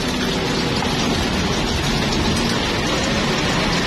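Steady sizzling of food frying in the wells of a cast-iron multi-well pan on a gas burner.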